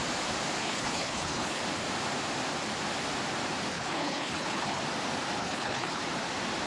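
Water rushing through the dam: a steady, even roar with no breaks.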